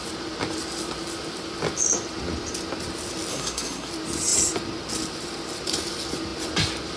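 A kitten batting and pawing a small fabric toy ball on carpet: scattered soft taps and rustles, with a sharper knock about six and a half seconds in, over a steady low hum.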